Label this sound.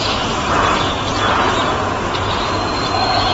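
bird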